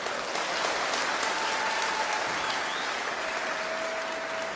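A theatre audience applauding steadily, a dense round of clapping.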